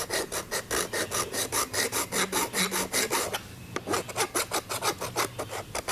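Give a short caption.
Flat metal hand file rasping in quick back-and-forth strokes along a rusted steel scissor blade, filing off the rust.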